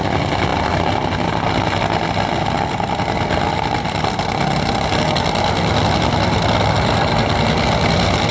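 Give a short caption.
Two Top Fuel dragsters' supercharged nitromethane V8 engines idling loudly and steadily side by side on the line, a dense rapid crackle with no revving.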